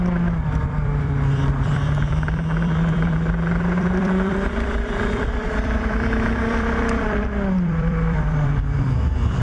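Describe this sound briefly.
Racing go-kart engine at full race pace, heard from on board: its pitch climbs as the kart accelerates, holds high on the straights and drops as it slows into corners, several times over.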